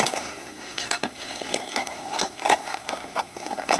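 Thin clear plastic cup (a 32-ounce deli-style cup) crinkling and clicking in the hands as it is worked around a fig sucker's stem: a series of irregular sharp crackles, the loudest a little over a second in and another near the end.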